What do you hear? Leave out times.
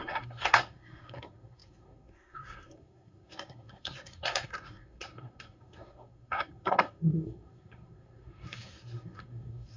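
Irregular clicks, taps and light knocks of a plastic weigh boat and lab tools being handled while the boat is set on a balance and tared for weighing.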